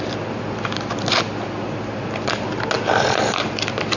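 A piece of sticky tape being handled and pulled off the fingers: scattered sharp crackles, with a denser stretch of crinkling about three seconds in.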